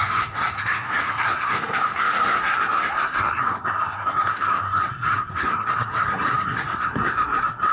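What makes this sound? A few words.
duck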